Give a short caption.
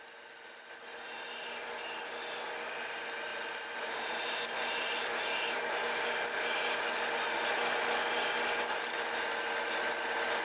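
Belt sander running with an aluminum plate held against the moving belt: a steady abrasive grinding with a constant whine.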